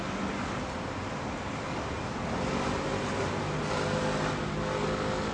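Road traffic: a vehicle engine's low rumble over steady traffic noise, growing louder about halfway through as it nears.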